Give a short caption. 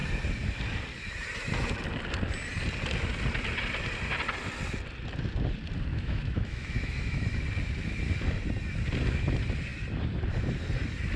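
Mountain bike descending a dirt singletrack at speed, with wind rushing over the camera microphone and tyres rolling over the dirt. A high buzzing comes and goes over the rush.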